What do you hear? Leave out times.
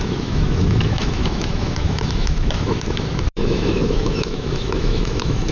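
Wood fire crackling with irregular sharp pops over a steady low rumble.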